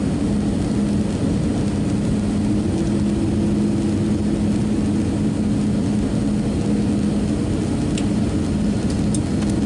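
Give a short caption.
Steady cabin drone of an Airbus A319 on its landing approach, heard from a window seat over the wing: jet engine and airflow noise with a constant low hum.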